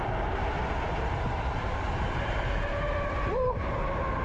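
Wind rushing over the microphone and tyre roar from a high-power electric bike (Fardriver-controlled, around 8000 W) riding fast, with the electric motor's whine sliding in pitch. About three and a half seconds in the throttle is let off: the whine gives a brief rise and drop, then slowly falls as the bike coasts.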